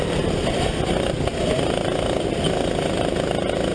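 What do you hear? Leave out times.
Sodi RT8 rental kart's engine running hard, heard onboard, its pitch rising and falling with the throttle through the corners.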